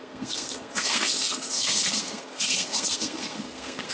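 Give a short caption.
Clear plastic bag around a football helmet crinkling and rustling in irregular bursts as it is handled.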